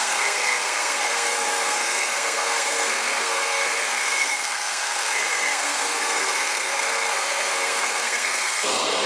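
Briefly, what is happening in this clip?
Table saw blade ripping a thin strip of wood.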